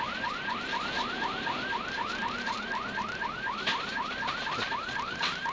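A car-mounted siren sounding in rapid rising yelps, about five a second, over the steady noise of the car driving. Two sharp knocks come through in the second half.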